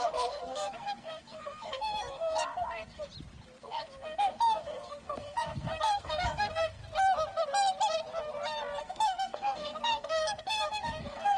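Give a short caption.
A flock of swans calling continuously.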